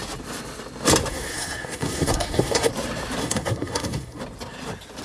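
Handling noises from fitting a cardboard glove box liner under a car's dash: a sharp knock about half a second in, then light rustling and small taps, and another short knock near the end.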